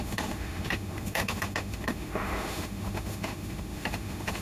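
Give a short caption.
Screws being driven back into a small power supply's circuit board and metal case with a hand screwdriver.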